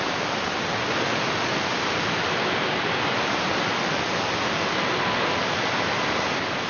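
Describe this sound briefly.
Shortwave radio static: steady hiss from a Retekess V115 portable receiver tuned to 15520 kHz, with the weak signal buried in the noise. A few faint whistling tones come and go.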